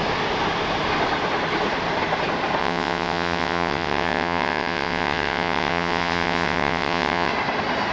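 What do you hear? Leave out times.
Freight train wagons rolling past at speed, wheels clattering steadily on the rails with faint, wavering wheel squeal at times.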